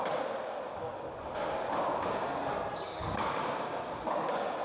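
UK racketball rally: the rubber ball cracking off strung rackets and the court walls, a string of sharp hits every half-second to second, each ringing briefly in the enclosed court.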